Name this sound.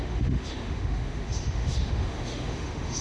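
bird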